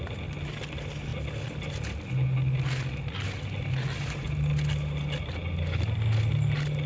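Crackling and rustling of dry twigs and leaves around a small open fire as they are handled, scattered irregular clicks, over a low steady hum that shifts pitch every second or so.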